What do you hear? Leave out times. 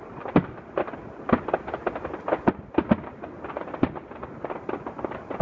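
Aerial fireworks bursting.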